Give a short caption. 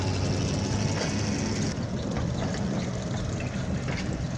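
A small track locomotive's engine revs up and pulls steadily while moving a trolley car.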